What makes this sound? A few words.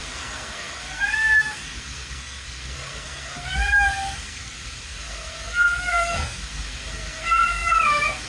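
cat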